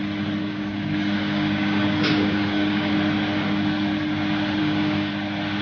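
Beko 8 kg washing machine's drain pump humming steadily on the spin/drain program without turning normally. This is the E17 fault, which the narrator puts down to excess detergent foam or something stuck in the pump filter.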